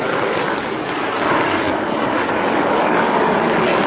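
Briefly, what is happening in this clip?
F-35 Lightning II's jet engine at full power as it climbs steeply away.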